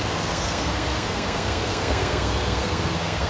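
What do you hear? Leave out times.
Steady outdoor background hiss over a low rumble.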